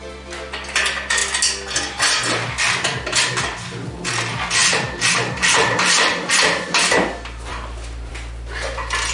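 Irregular metal clanks and knocks from steel tubing, brackets and bolts being handled and fitted on a steel go-kart chassis frame, busiest through the middle and again near the end.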